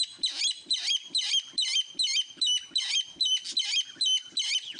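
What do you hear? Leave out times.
A caged barred rail (tikling) calling.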